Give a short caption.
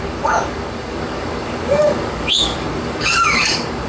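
African grey parrot giving a handful of short, separate whistled calls with sliding pitch, the kind it uses to imitate wild birds.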